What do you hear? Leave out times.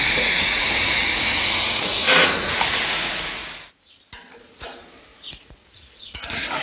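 Pneumatic blind-rivet gun hissing steadily with compressed air.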